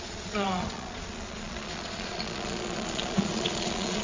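Potato and parsnip latkes shallow-frying in butter and sunflower oil in a stainless steel pan: a steady sizzle with a few faint pops.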